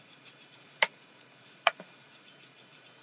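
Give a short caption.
A chip paint brush working alcohol ink over a stainless steel tumbler.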